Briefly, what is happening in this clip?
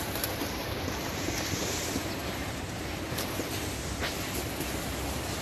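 A flock of feral pigeons feeding and flapping close by over a steady low street rumble.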